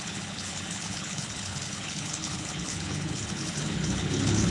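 Sugar-and-water syrup boiling in a pan as it cooks toward caramel: a quiet, steady bubbling hiss.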